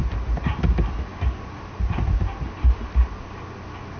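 Computer keyboard being typed on, an irregular run of dull, low thumps as the keys are struck.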